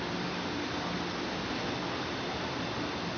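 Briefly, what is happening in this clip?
São Paulo Metro Line 3 train pulling away from the station platform after its doors close: a steady rumble of the train with a faint hum.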